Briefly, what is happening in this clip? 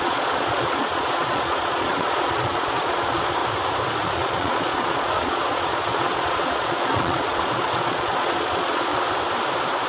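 Fast stream rushing over boulders below a small waterfall: a steady, even rush of white water.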